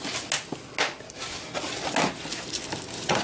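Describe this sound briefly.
Cardboard shipping box being handled, its flaps pushed and folded back, with light rustling and about half a dozen irregular sharp taps and scrapes of cardboard.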